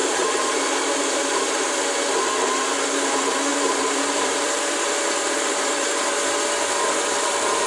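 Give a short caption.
Greenworks Commercial battery chainsaw with a 36-inch bar and .404 chain cutting through a large log: a steady electric motor whine mixed with the chain chewing wood, its pitch wavering slightly as it labours under heavy load. The big .404 chain is taxing the saw.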